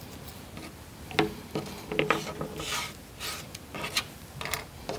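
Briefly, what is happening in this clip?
Light clicks and taps of small plywood kit parts and hand tools being set down and moved about on a cutting mat, with a few short brushing or sliding scrapes between them.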